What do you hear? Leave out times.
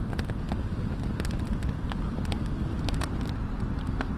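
Campfire of split firewood crackling in a fire pit, with sharp pops scattered throughout over a steady background hiss.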